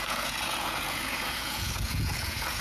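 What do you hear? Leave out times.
Battery-powered plastic toy train running on a plastic roller-coaster track: a steady rattling whir from its small motor and wheels on the track.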